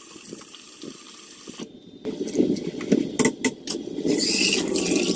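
Kitchen faucet running faintly onto corn kernels in a stainless pasta pot. After a brief drop-out about two seconds in, louder water splashing and draining, with a few metallic clicks, as the perforated strainer insert is lifted out to drain the rinsed kernels.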